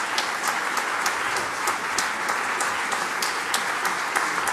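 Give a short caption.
Concert audience applauding steadily.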